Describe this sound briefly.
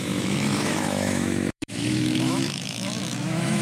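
Motocross bike engines revving on a dirt track, the pitch rising and falling as the riders work the throttle and shift.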